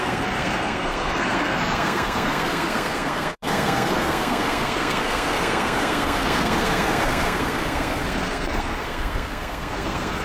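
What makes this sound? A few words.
sea waves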